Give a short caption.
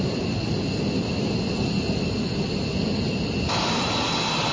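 Fighter jet engines running, a steady rushing noise with a high turbine whine.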